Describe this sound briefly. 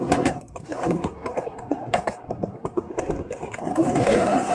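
Skateboard wheels rolling on pavement: a steady gritty rumble that swells and eases, broken by frequent sharp clicks and knocks.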